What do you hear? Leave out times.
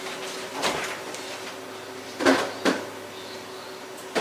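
Scattered clicks and clunks of off-camera kitchen handling.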